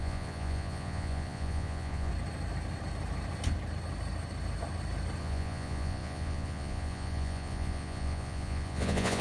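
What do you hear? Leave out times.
A tractor's diesel engine idling with a low pulsing rumble.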